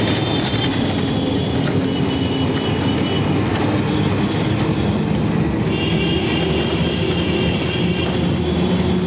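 City bus running through traffic, heard from inside with its windows open: a steady engine drone and road noise, with a faint high whine now and then.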